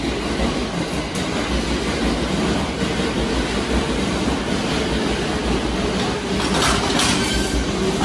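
JR 209 series electric train creeping slowly up to a standing set to couple, with a steady low rumble of its wheels and motors. A few short, sharp rail noises come near the end.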